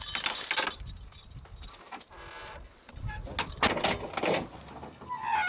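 Keys jangling, with a few sharp knocks and clunks from a car trunk being loaded and its lid shut.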